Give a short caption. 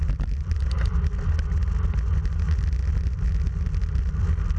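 Steady, loud wind rumble buffeting a handlebar-mounted camera's microphone as a road bike rides along at speed, over a fainter rush of tyres on asphalt.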